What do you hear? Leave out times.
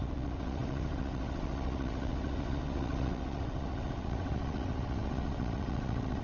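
Single-engine light aircraft's piston engine and propeller running steadily, heard inside the cabin on final approach.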